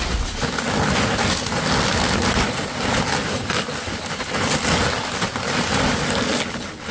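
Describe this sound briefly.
Large clear plastic bags packed with corn puffs rustling and crinkling as they are handled and strapped to a bamboo pole, with scattered small crackles.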